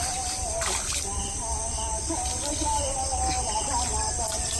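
Shallow creek water splashing and sloshing as hands work a fish trap under the surface, with a louder splash about a second in and a sharp knock near the end, over a steady high hiss.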